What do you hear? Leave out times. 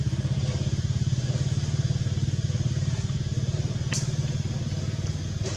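A steady low motor drone, like a small engine idling.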